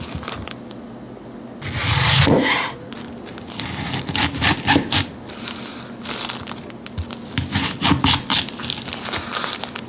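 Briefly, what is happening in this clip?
Food preparation in bursts: the papery skin of a new onion being peeled and torn with crinkling, and a kitchen knife cutting into the onion on a wooden chopping board.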